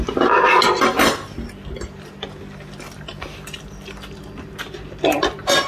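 A fork clinking and scraping on a plate, in two short bursts of sharp clicks, about half a second in and again near the end, over a faint steady hum.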